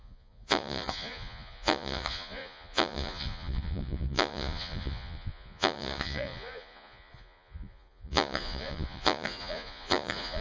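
Rifle shots fired one at a time, eight in all, about a second apart with a longer pause in the middle. Steel targets ring faintly after several of the shots.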